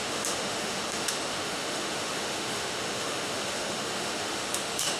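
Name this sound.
pistol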